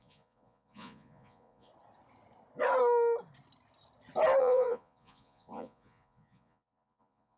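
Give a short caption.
Two dogs, one a beagle, play-fighting.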